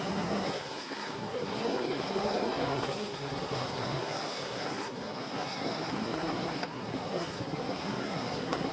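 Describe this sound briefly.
Sea swell washing and surging around a small open boat, a steady rush of water.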